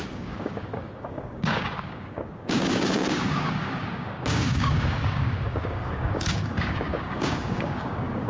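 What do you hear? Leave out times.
Firework cakes (batteries) firing: a long run of sharp bangs from shells launching and bursting overhead, coming at irregular intervals, each dying away in a trailing echo.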